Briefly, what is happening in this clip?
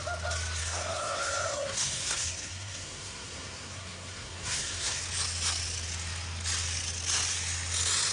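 Water hissing from a brass hose spray nozzle as a fine mist falls on a potted seedling's leaves and soil.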